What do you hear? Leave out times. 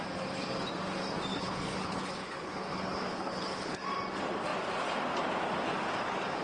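Heavy demolition excavator working, its diesel engine a steady drone under load while its demolition jaws crush the concrete deck, with grinding and high metallic squeals from concrete and steel.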